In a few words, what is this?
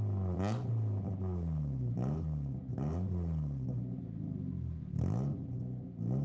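car exhaust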